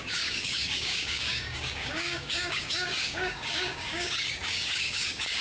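A flock of parakeets calling, with many rapid overlapping squawks. About one and a half seconds in, another bird gives a run of six lower, evenly spaced calls.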